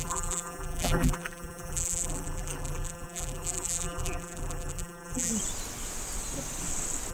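Grassland insect calling in short buzzy pulses about every one and a half seconds, with a single sharp knock about half a second in.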